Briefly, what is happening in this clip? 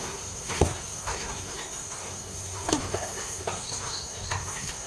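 A handful of soft, irregular knocks and scrapes of a utensil as thick cooked rice-flour dough is scooped out of the pan and dropped onto a banana leaf. A steady faint high hiss sits underneath.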